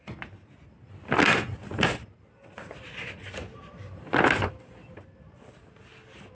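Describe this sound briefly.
Paper notebook pages being turned.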